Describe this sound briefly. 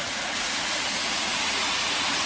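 Storm floodwater rushing and churning along a street and over the pavement, a steady loud rush.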